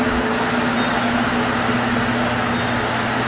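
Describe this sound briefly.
A steady hum over an even hiss, holding one pitch and level without a break.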